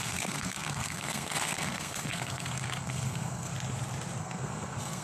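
Footsteps crunching through dry leaf litter and twigs: a string of sharp crackles in the first few seconds, then fainter rustling over a low steady hum.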